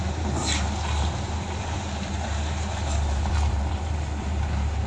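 A steady low hum with a faint even hiss over it, and a brief light clink or scrape about a second in.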